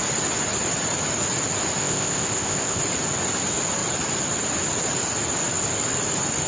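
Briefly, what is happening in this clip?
Steady, even hiss with a continuous high-pitched insect drone over it, unchanging throughout.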